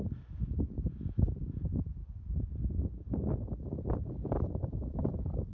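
Wind buffeting the microphone: a loud, uneven low rumble that swells and drops with the gusts.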